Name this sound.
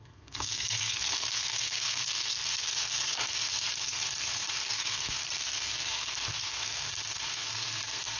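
frying onions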